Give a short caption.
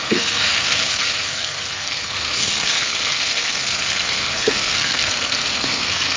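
Triangle-cut tofu deep-frying in hot oil in a wok.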